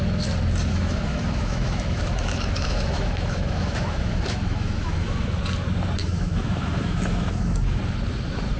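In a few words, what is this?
ambient rumble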